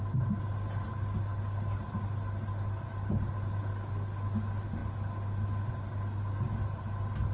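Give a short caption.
Beko front-loading washing machine in its rinse cycle: the drum motor hums steadily while water sloshes in the drum, with a few thuds as the wet laundry drops.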